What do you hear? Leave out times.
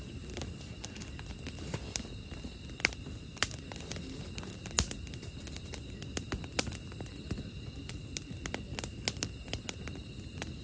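Wood campfire of stacked split logs burning: a steady low rush of flame with irregular sharp crackles and pops from the burning wood, a few of them louder.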